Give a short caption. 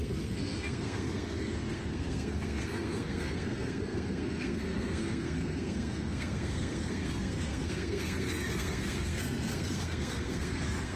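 Freight train of covered hopper cars rolling past at close range: a steady loud rumble of steel wheels on the rails, with scattered clicks from the wheels over rail joints.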